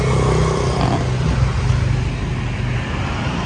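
A motorcycle engine idling steadily: a low, even hum with no revving.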